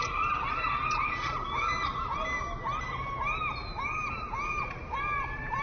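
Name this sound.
gull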